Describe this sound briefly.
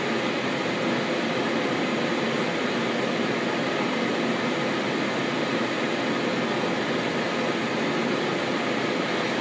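Steady mechanical hum of cinema projection-booth machinery and air handling.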